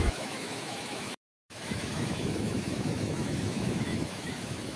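Waterfall: a steady rush of falling water, broken by a complete dropout of the sound for about a third of a second, about a second in.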